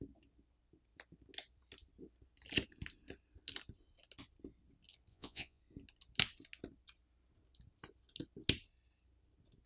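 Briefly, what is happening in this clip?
Smartphone battery's adhesive tearing loose as the battery is pried up and pulled out by its pull tabs. The tearing comes in three stretches.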